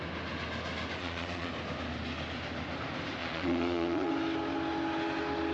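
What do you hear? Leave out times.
Union Pacific Big Boy No. 4014 steam locomotive working across a trestle, heard as a steady rumble mixed with highway traffic passing below.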